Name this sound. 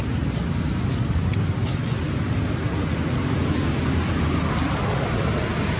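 ambient noise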